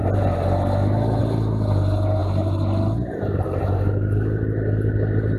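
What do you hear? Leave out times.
Motorcycle engine running on the move, with wind noise on the bike-mounted camera's microphone.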